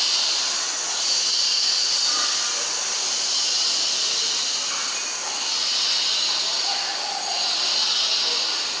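A steady hiss that swells and fades in slow waves every one to two seconds.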